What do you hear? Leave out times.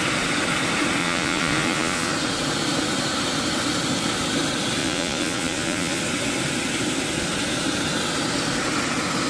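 Steady rush of water pouring down an artificial wall waterfall into its basin, an even hiss-like noise.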